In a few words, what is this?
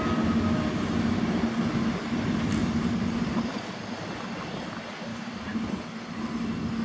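passenger train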